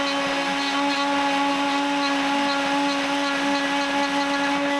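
Bosch 1617 router motor, used as a CNC spindle, running at high speed with a 1/2 in carbide insert end mill fitted. It gives a steady, even whine.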